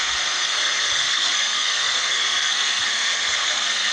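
Steam locomotive standing at the platform, letting off steam in a steady, unbroken hiss.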